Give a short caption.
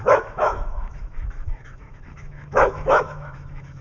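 A dog barking repeatedly, opening with a short rising yelp.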